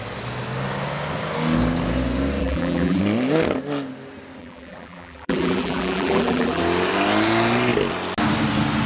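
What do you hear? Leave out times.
Car engines pulling away one after another, each revving up briefly, with about six short revs.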